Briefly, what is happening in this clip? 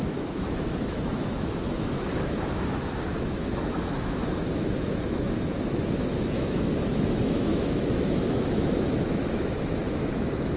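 Surf breaking and washing up the beach, with wind buffeting the microphone; a steady rushing noise that stays even throughout.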